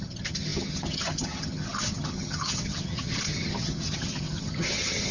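Children handling crunchy puffed snacks: scattered small clicks and crunches, and a longer crinkle of the plastic snack packet about four and a half seconds in.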